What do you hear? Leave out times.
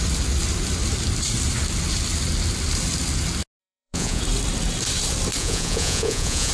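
Besan cheela frying in refined oil on a nonstick pan over a wood fire, sizzling steadily with a few light clicks.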